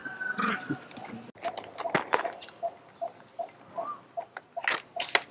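Outdoor natural ambience: scattered sharp clicks and crackles, with a soft note repeated about two to three times a second underneath. A held whistle-like note sounds at the start, and a brief chirp comes about three and a half seconds in.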